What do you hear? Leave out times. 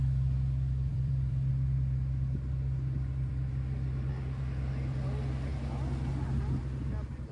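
An engine running with a steady low drone.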